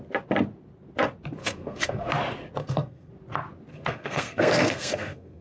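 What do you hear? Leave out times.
Irregular light clicks and knocks of a soldering iron and a small circuit board against a wooden tabletop while a surface-mount chip's pins are soldered, with a few louder knocks.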